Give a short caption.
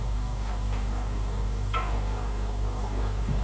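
A man drinking beer from a glass: faint sips and swallows.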